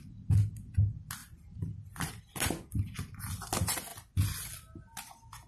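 A deck of Druid tarot cards being handled and a card drawn: a string of irregular dry clicks, taps and rustles of card stock sliding against card stock.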